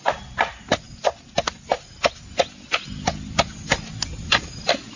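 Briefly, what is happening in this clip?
A pestle pounding chili paste in a mortar.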